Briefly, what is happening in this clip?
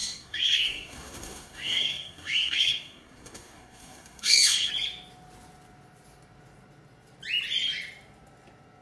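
Cockatiels calling in clusters of short, shrill, screeching whistles, some overlapping.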